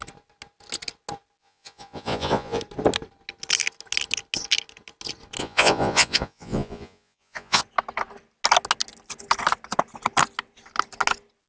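Plastic parts of a Parkside cordless lawn mower being handled and fitted together during assembly: irregular clicks, knocks and rustling scrapes, coming in clusters with short pauses between.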